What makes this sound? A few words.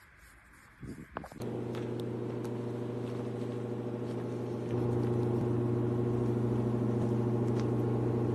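machine hum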